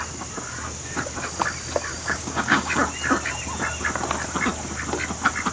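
A small flock of domestic ducks quacking and chattering, many short calls in quick succession with several birds overlapping.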